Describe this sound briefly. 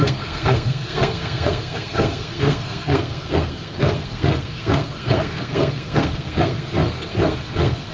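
Steam locomotive, a 4-4-0 American type, heard from inside its cab while running: exhaust chuffing in a steady, even rhythm, with steam hissing.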